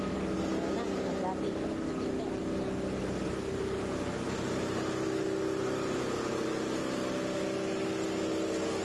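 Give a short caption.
Fire truck engine running steadily.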